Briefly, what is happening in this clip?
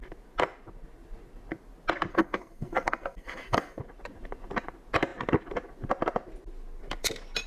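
Irregular sharp clicks and knocks of skateboard hardware being handled: wheels with bearings slid onto the truck axles, nuts and parts set down, and the board moved about on a mat.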